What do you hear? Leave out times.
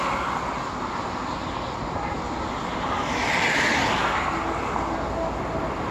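Expressway traffic: vehicles passing at speed one after another, each a whoosh of tyre and wind noise that swells and fades, about eight passes over a steady drone of more distant traffic.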